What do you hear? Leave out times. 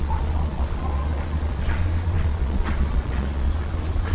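Insects chirring steadily in a high, evenly pulsing trill.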